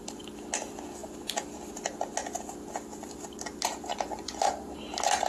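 Small Phillips screwdriver turning a screw out of the plastic battery cover on the back of a night light: faint, irregular little clicks and ticks, coming more often near the end.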